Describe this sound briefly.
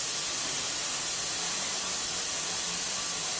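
Compressed air from an external compressor hissing steadily into a Fairbanks Morse heavy-oil engine to force the piston down for starting.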